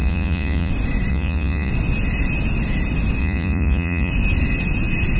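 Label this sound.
ambient soundscape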